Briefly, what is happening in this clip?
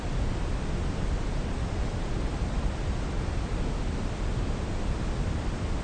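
Steady brown noise: an even, deep rushing hiss, strongest in the low end and thinning toward the highs, unchanging throughout.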